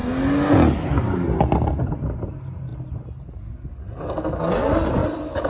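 Modified BMW 1 Series hatchback accelerating hard past, its engine note climbing, then dropping sharply just under a second in with a run of sharp exhaust cracks before fading away. From about four seconds in, another car's engine noise rises.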